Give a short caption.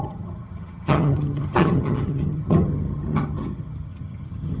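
Handling knocks and clunks of a Delta band saw's metal transmission being set into the saw.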